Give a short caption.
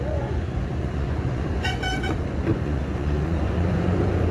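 A steady low rumble of car and road noise from inside a moving car with its window open.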